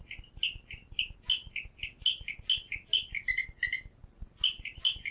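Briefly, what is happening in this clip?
A run of frog calls from several species, each cutting off abruptly into the next.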